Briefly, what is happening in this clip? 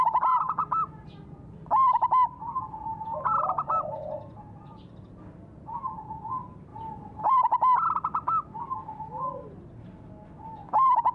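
Zebra doves (perkutut) cooing.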